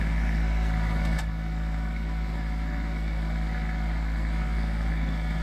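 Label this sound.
tractor engine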